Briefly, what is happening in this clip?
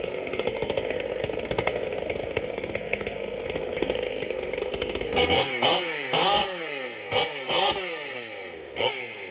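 Husqvarna 395 XP two-stroke chainsaw with a dual-port muffler running steadily at idle.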